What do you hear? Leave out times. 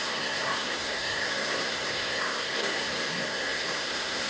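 Refrigeration vacuum pump running steadily, evacuating the refrigerator's sealed system to a deep vacuum of around 540 microns.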